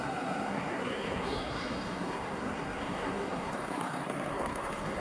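Evening outdoor ambience: a steady even hiss with the high chirring of crickets, which grows louder from about three and a half seconds in.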